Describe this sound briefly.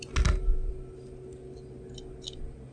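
Snap-off utility knife blade cutting through a bar of green painted soap: sharp, crisp cracks as pieces break away.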